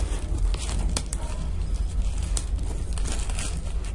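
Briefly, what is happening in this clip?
Polythene wrapping on a parcel crinkling and rustling irregularly as it is handled and torn open.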